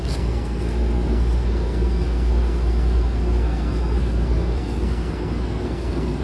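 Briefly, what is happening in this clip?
Steady low rumble and hum inside a stopped Hankyu 9000 series electric commuter train, its doors standing open at a station platform.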